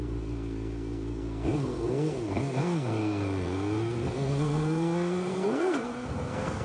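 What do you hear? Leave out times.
Suzuki GSX-R600 inline-four engine under way, its pitch climbing and falling in long sweeps as the rider accelerates and rolls off.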